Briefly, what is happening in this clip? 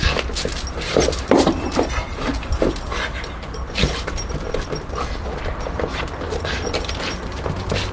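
Staffordshire bull terrier panting as it chews and tears at a plastic traffic cone, with many irregular sharp cracks and crunches from the plastic.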